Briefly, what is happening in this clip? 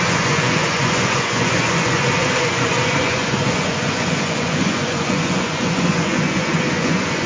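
A 1922 T-bucket hot rod's engine idling steadily, with no revving.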